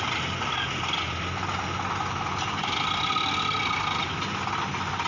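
Diesel engines of a Sonalika DI 60 tractor and a JCB 3DX backhoe loader idling steadily: a low, even hum with a constant whine over it.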